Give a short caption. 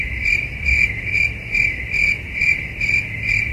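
Crickets chirping in a steady, even rhythm of repeated high chirps.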